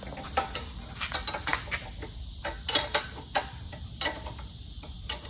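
Hand tools working the bolts of a car's front suspension: irregular sharp metal clicks and light taps, about two a second, as the control-arm and sway-bar hardware is loosened.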